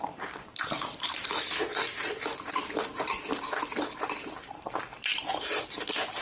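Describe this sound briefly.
Close-miked chewing and biting of boneless chicken feet coated in sticky sauce: a dense run of wet, crunchy mouth clicks, broken by a few brief pauses.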